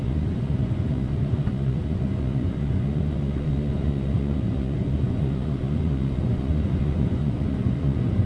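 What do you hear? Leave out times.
Airliner cabin noise in flight: a steady low rumble of engines and airflow, heard inside the cabin, with a faint steady high whine over it.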